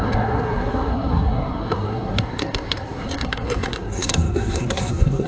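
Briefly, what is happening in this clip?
Wind and road noise from an electric scooter riding on asphalt.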